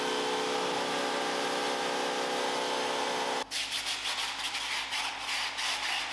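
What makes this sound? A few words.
brush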